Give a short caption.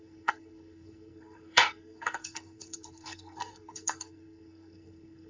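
Silicone pastry brush dabbing and tapping inside the cups of a metal muffin tin while greasing them with cooking oil: clusters of light clicks and taps.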